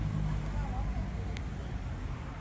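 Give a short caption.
Road traffic.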